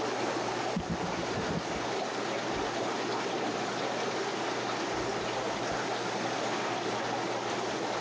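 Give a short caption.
Steady rushing and bubbling of aquarium aeration: air-driven sponge filters and air lines bubbling in a row of fish tanks.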